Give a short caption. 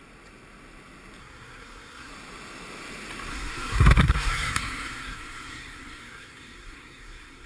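Whitewater kayak on river rapids.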